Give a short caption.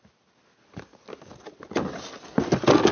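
Close handling noise.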